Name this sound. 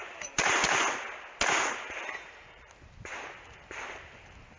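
pistol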